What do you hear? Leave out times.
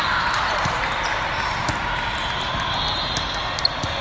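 Volleyballs being struck and bouncing on hard courts, sharp smacks scattered throughout, over a steady din of many voices in a large hall.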